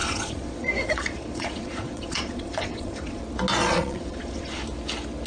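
Water poured from a glass into a pot of spinach and lentils at the start, then a metal spoon stirring the pot, with a few soft clicks and scrapes against its side and one louder scrape about three and a half seconds in.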